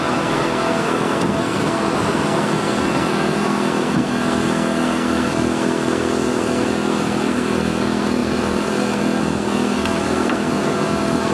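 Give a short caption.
Portable power unit for hydraulic rescue tools running steadily, with a few sharp clicks as firefighters work on the car.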